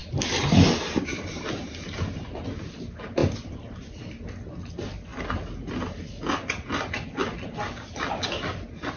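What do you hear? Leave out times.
Close-up eating sounds of a person chewing a mouthful of rice, dal and chhoila eaten by hand: many irregular wet smacks and clicks of the mouth.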